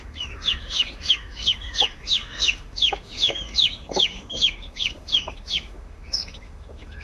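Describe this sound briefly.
Chicks peeping in quick, high, continuous cheeps.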